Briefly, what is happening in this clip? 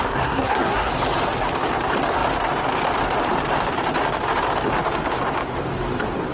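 Heavy rain falling on a car's roof and windshield, heard from inside the cabin as a steady rush dotted with many small drop ticks, over a low engine hum.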